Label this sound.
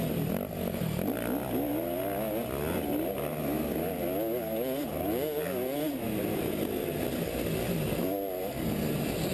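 motorcycle engine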